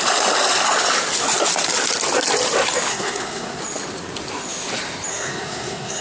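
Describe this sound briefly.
A red-and-white setter splashing in a shallow river.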